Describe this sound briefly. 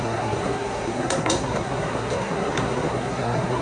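Light metallic clicks and taps from handling pen kit parts in a pen press while a coupler and lower barrel are being lined up for pressing.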